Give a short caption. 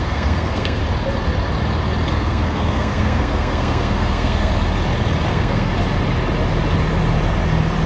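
Diesel train engines running with a steady low drone, the engine note changing several times.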